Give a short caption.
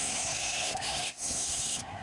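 Wood lathe running with a steady hum while a chisel cuts a spinning acacia blank, giving a dense scraping hiss that keeps breaking off briefly as the tool lifts and meets the wood again.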